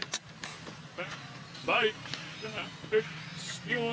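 A person's voice speaking a short phrase about halfway through, with a few sharp clicks between the words.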